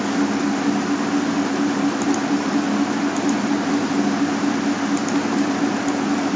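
Steady background hiss with a faint low hum from the recording setup, with a few faint computer mouse clicks, several in quick pairs.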